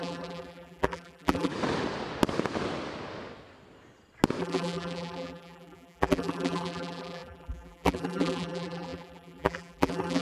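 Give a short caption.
Maxsem MC099 'Speed Fireworks' 25-shot, 1.2-inch (30 mm) firework cake firing in sequence.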